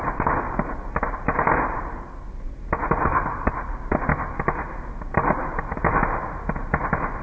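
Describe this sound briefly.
Small campfire burning in a metal mesh fire basket, faintly crackling with frequent irregular sharp pops.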